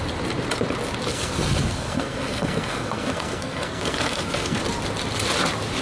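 Cardboard packaging scraping and a plastic bag crinkling as a cardboard insert is slid out of a box, with scattered light knocks and a sharper tap about a second in.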